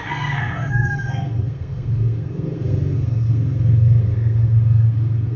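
A rooster crows once at the start, a single call about a second and a half long. A steady low rumble runs underneath and grows louder about halfway through.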